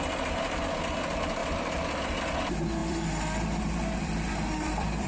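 Massey Ferguson 7250 DI tractor's diesel engine running close by. After a cut a little past halfway, a JCB 3DX backhoe loader's diesel engine runs steadily as it works its loaded bucket.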